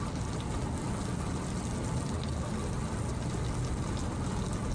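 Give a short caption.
Water jet from a garden hose hissing and splashing steadily onto the buckets of a spinning 3D-printed Pelton wheel.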